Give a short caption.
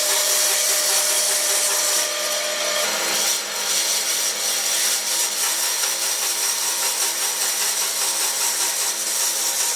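A few short rips of tape being pulled from a roll and pressed around a block of wood.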